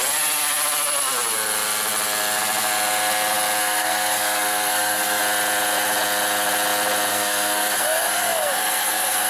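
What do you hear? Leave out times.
Small two-stroke engine of a large-scale RC car with a tuned-pipe exhaust.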